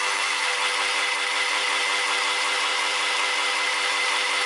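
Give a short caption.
Metal lathe running with a 7.8 mm drill bit boring a pilot hole for an 8 mm reamer into an aluminium workpiece held in a four-jaw chuck.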